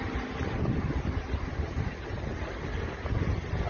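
Wind buffeting the microphone outdoors, an uneven low rumble that swells and drops in gusts.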